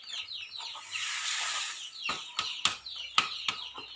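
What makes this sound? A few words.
chicks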